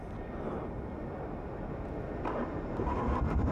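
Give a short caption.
Harley-Davidson V-twin turning over on its electric starter.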